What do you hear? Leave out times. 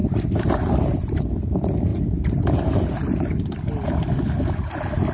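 A hooked redfish thrashing and splashing at the water's surface beside the boat as it is netted.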